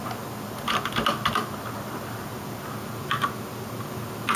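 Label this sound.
computer keyboard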